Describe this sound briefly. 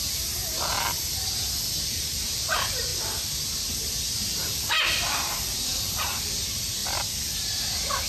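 Red-and-green macaw giving harsh, short squawks at irregular intervals.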